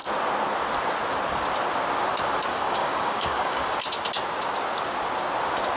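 Scattered light clicks and taps of parts being handled and fitted by hand in a car's engine bay, in small groups, the loudest about three and a half seconds in, over a steady low hiss.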